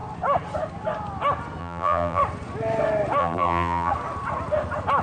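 Several hunting dogs yelping and barking over one another in short high calls, with a couple of longer drawn-out howling calls in the middle.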